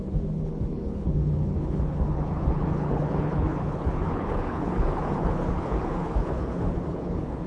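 A steady low rumbling drone under a hiss that swells toward the middle and eases off near the end.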